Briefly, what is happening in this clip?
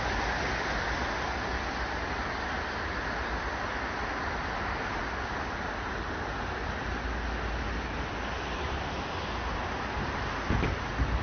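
Steady city traffic noise from cars on a wet multi-lane road.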